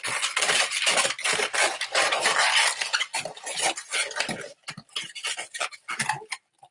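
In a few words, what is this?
balloon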